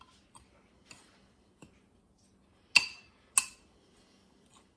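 Metal spoon stirring dry flour in a glass measuring cup: faint light ticks, then two sharp ringing clinks of spoon against glass about three seconds in, half a second apart.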